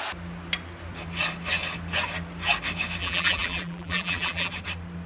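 Hand file rasping back and forth across the cut end of a steel threaded rod held in a bench vise, about one stroke every half second, over a low steady hum. A moment of bandsaw noise cuts off just at the start.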